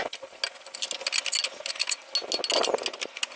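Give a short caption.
Hammer striking nails through a steel angle bracket into a wooden beam.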